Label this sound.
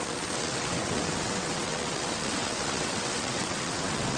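noise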